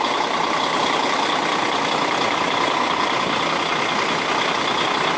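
KamAZ truck's diesel engine idling steadily, heard up close at the front of the cab.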